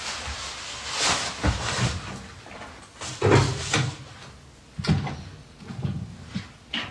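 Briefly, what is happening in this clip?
Laundry being unloaded by hand from a top-loading washing machine: a string of separate knocks and bumps against the machine, with rustles of handled cloth.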